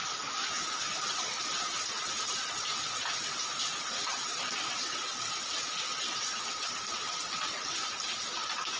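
Steady rain falling and running off the edge of a corrugated roof: a constant hiss with scattered faint drip ticks and a thin steady high note underneath.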